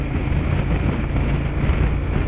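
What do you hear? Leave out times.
Yamaha TDM850's parallel-twin engine running steadily at a cruise, with wind and road noise on the camera mic.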